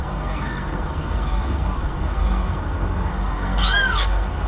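A very young kitten gives one short, high-pitched mew about four seconds in, its pitch rising and then falling, over a low steady rumble.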